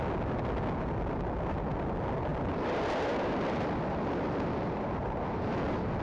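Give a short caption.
KTM RC390's single-cylinder engine running steadily at highway cruising speed, under heavy wind rush on the bike-mounted microphone.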